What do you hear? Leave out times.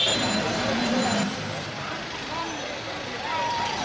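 Busy street sidewalk: crowd voices over traffic noise.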